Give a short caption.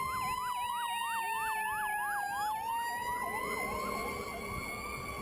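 Fire truck sirens passing at close range.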